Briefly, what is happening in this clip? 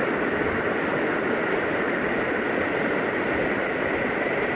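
Rocky mountain stream running over small cascades between boulders.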